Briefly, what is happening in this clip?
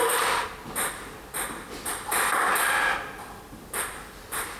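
Table tennis rallies: the ball clicking off the paddles and the table in quick back-and-forth hits, with short pauses between points.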